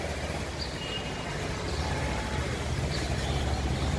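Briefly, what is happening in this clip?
City street traffic: a steady wash of vehicle engine and road noise.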